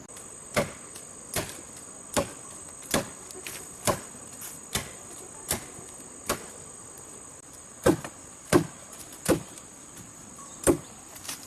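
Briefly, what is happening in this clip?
Insects keep up a steady high-pitched drone.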